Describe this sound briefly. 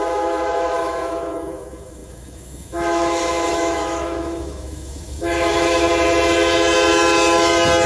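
Diesel freight locomotive's multi-chime air horn sounding for a grade crossing.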